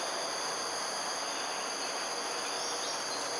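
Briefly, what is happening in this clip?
Steady insect chorus, several high-pitched continuous tones over a soft background hiss, with a few faint short chirps now and then.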